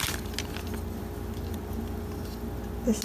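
Clear plastic toy bag crinkling and tearing as it is opened by hand, a burst of crackly noise lasting under a second.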